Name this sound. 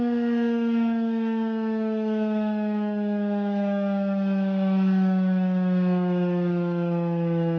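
warning siren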